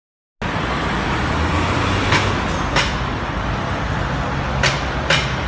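Steady street background noise with a low traffic rumble, starting about half a second in. It is broken by four short, sharp high sounds, two close together near the middle and two near the end.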